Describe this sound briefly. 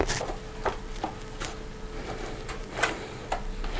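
Scattered light clicks and soft scraping as a length of gauge 0 model railway track is pressed and nudged into line against a spirit level.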